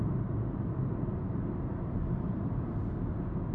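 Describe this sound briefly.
Steady low road noise of a car driving at highway speed, heard inside the cabin: tyre and engine noise with no change in pace.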